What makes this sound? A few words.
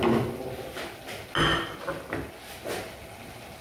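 spatula in pan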